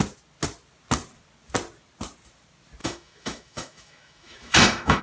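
Plush stuffed toys knocked together in a mock fight: a run of quick, soft thuds, roughly two a second, with two louder hits close together near the end.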